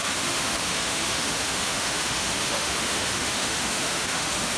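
The Rhine Falls, a large river waterfall, rushing with a loud, steady, unbroken noise of falling water at close range.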